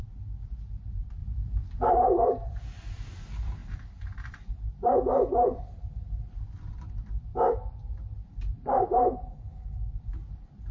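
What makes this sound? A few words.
dog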